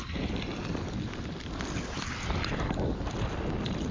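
Wind buffeting an open microphone in a steady low rumble, with a few sharp clicks, the clearest just after the start and two close together near three seconds in.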